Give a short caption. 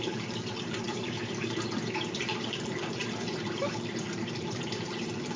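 Steady rushing background noise with a few faint clicks and knocks.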